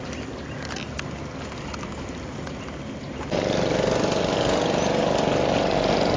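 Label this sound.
engine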